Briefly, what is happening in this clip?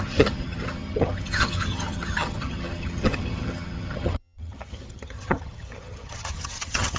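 Close-miked crunching and scraping of teeth biting and chewing hard ice, crisp crackles in quick irregular clusters.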